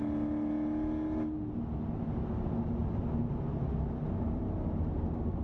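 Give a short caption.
C7 Corvette Stingray's 6.2-litre LT1 V8 through a loud exhaust, heard inside the cabin, pulling through the gears of its manual gearbox.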